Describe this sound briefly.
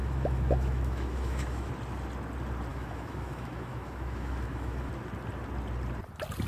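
Steady rush of a shallow river rapid, with wind buffeting the microphone.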